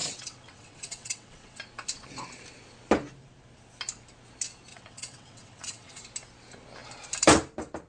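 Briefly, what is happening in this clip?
Metal engine parts and brass fittings being handled and set down on a workbench.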